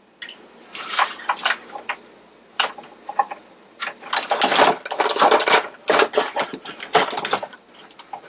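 Handling noise: a run of irregular clicks, rattles and scrapes, busiest from about four seconds in, as a power cord and plug are fumbled into an outlet.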